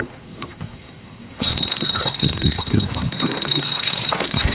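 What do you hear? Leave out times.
Water lapping against a boat hull with light wind, dotted with small clicks.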